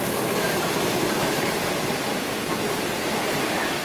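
Type 25Z passenger coaches passing at speed, a loud, steady rush of wheels on the rails.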